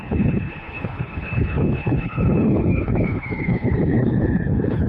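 A de Havilland Vampire jet comes in to land, its single Goblin turbojet whining over a heavy rumble. From about two seconds in, the whine falls steadily in pitch as the jet sweeps down onto the runway.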